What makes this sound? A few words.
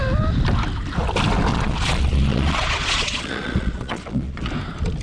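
water splashing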